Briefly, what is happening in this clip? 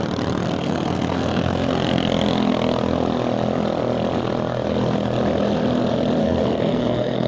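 Ketinting racing boat engines running flat out on the river, several together making a loud, steady drone.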